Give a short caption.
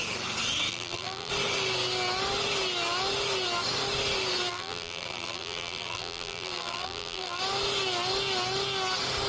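Handheld angle grinder with a trimming disc running at speed and grinding the horn of a cow's overgrown claw.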